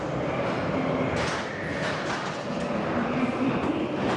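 Spinning ghost-train car rolling along its track: a steady loud rumble and rattle, with a few sharp knocks along the way.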